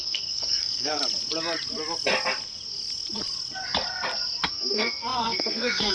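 Crickets chirring in a steady high-pitched drone, with voices talking faintly in the background and a few short clicks.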